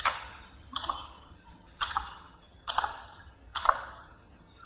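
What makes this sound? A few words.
computer mouse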